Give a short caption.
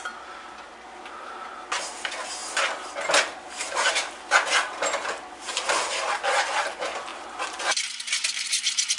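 Wooden spoon scraping and knocking against a metal cooking pot while stirring sugar and corn syrup.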